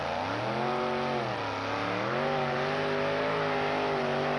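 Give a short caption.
Two-wheel-drive pickup truck engine under full load pulling a weight-transfer sled.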